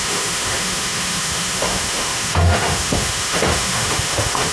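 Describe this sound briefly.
Stationary LMS Ivatt Class 2MT 2-6-0 steam locomotive giving off a steady hiss of steam.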